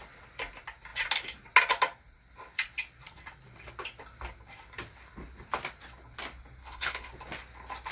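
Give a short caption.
Steel hand tools clinking and clicking against a motorcycle's front brake caliper bolts as an Allen key, levered with a combination wrench, loosens them.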